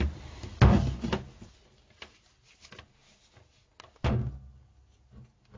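Handling of the Parkside multitool's plastic housing: a few knocks and thumps, the loudest about a second in and another just after four seconds, with small clicks between. The tool itself is not running.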